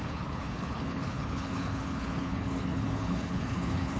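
Steady low mechanical rumble with an even droning hum.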